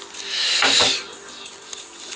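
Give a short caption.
Plastic shrink wrap being slit and pulled off a book, crinkling.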